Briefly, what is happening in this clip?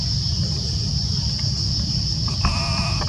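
Insects buzzing steadily at a high pitch over a low rumble.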